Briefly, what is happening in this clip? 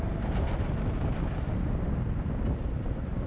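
Go-kart's small gasoline engine running hard, heard from the driver's seat, its note rising and falling as the throttle opens and closes through the corners, over a constant rush of wind on the microphone. Other karts' engines run close by.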